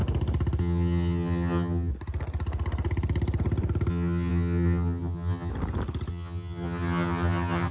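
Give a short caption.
Motorcycle engine running under way, heard from on the bike with a rapid pulsing beat.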